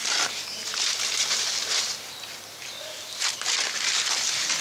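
Soil being scooped and pressed by hand around a seedling in a fabric planter bag: irregular rustling and crunching scrapes, the loudest a little before four seconds in.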